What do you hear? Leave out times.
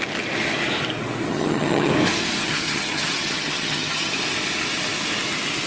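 A vacuum cleaner runs steadily as its nozzle sucks up small pieces of shattered tempered glass from the floor, with fine rattles of glass in the airflow.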